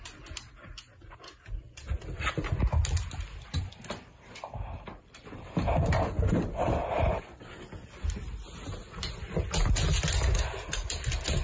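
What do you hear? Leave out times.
Two dogs playing on a hardwood floor: claws clicking and scrabbling on the wood.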